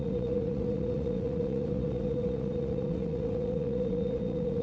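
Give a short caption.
Airliner cabin noise heard from a window seat over the wing.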